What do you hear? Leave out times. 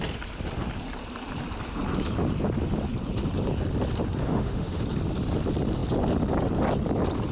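Wind rushing over the action camera's microphone as a mountain bike rolls fast down a dirt forest trail, with steady tyre rumble and frequent rattles and knocks from the bike over the bumps.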